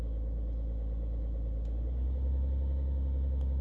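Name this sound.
diesel engine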